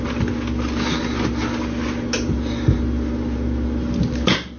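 Soap loaf being slid and positioned on the wooden base of a wire soap cutter: soft knocks and a sharp click, then a loud knock near the end, over a steady hum.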